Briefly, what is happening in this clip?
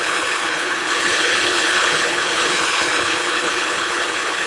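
Handheld gas torch being lit.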